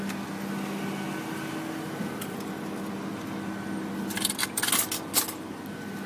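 Engine of a small double-drum road roller running steadily nearby, a constant hum with a few held tones. A short run of sharp clicks and rattles comes about four to five and a half seconds in.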